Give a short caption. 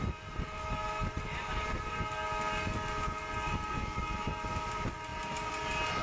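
Passenger train running, heard from aboard.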